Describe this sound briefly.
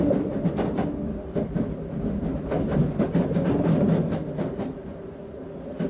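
Toei 5300 series electric train heard from inside the car: the traction motor whine rises slowly in pitch as the train gains speed.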